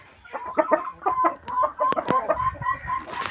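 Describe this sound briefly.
Pama chickens clucking in a pen, a busy run of short calls.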